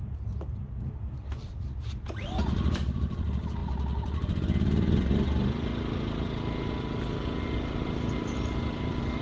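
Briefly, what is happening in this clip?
Craftsman 2500i inverter generator's small engine running, its speed rising and falling as the load changes.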